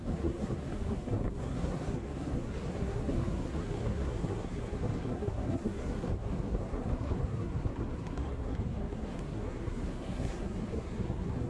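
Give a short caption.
Steady wind rush on the microphone with motorbike engine and road noise while riding on a wet street.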